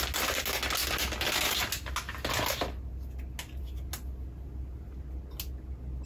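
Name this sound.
plastic packaging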